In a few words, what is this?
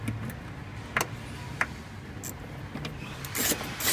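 hand tools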